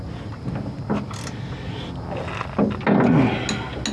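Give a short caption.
Ratchet wrench clicking in quick strokes as a bolt on a tractor loader frame is checked and tightened.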